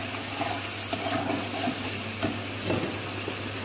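Tomato masala sizzling and frying in a black kadai, with a steel ladle stirring it and clicking against the pan a few times.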